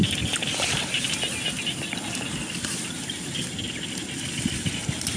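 Grass and dry leaves rustling and crackling in small scattered clicks as a small animal moves through them, over the steady hiss of an open field, with a brief low thud just after the start.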